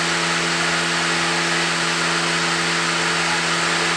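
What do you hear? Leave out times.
Steady low hum made of several constant tones over an even hiss, unchanging throughout; no brush or other sounds stand out.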